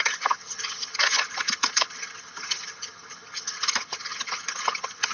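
Foam wing of a radio-controlled model plane being handled and fitted onto its spar and fuselage: scattered light clicks and rubbing of foam and plastic, with the sharpest click near the end.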